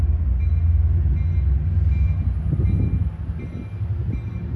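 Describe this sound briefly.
Sounder commuter train with its EMD F59PHI diesel locomotive running.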